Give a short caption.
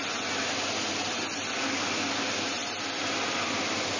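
CNC lathe running, its spindle spinning a steel bar held between chuck and tailstock centre, a steady whirring machine noise.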